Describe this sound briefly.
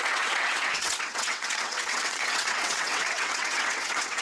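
Audience applauding.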